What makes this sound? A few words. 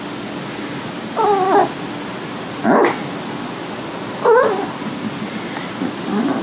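dog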